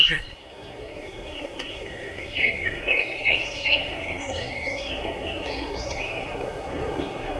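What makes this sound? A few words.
bird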